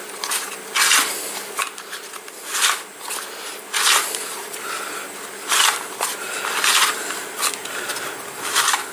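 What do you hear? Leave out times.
Plastic recoil starter spool of a Ryobi leaf blower being wound round by hand in its housing, tensioning the recoil spring.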